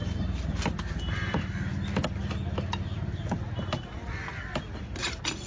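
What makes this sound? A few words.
knife chopping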